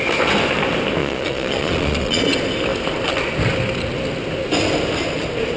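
Ice hockey rink sound: skate blades scraping and gliding on the ice, with a few sharp clacks scattered through.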